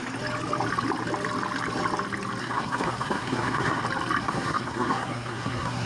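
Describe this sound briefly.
Dishwasher drain pump running with a steady hum while drain water gurgles and splashes through the sink's air gap.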